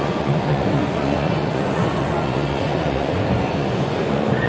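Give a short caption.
Corded electric hair clipper running with a steady hum as it cuts hair, over a murmur of voices in the hall.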